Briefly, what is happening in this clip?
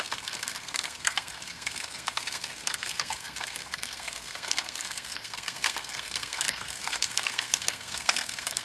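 Campfire burning with dense, irregular crackling.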